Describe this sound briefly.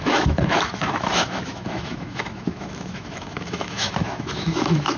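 Shiba Inu scratching at a cardboard box with its claws and gnawing its edge, in bursts of rapid scraping and tearing with quieter pauses between.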